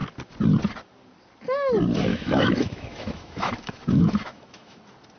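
Creature growls and a roar, a monster voice for the dragon-headed figure: rough growls about half a second in, a pitched cry that rises then falls about one and a half seconds in, and more growls near the end.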